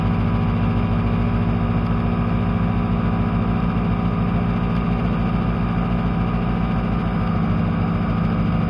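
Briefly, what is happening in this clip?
Super Dimona motor glider's piston engine and propeller running steadily in cruise flight, a loud continuous drone.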